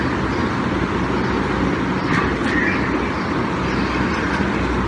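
Steady background noise with a few faint chirps about two to three seconds in.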